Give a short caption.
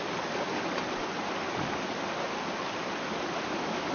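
Waterfall with a heavy flow of water, rushing steadily.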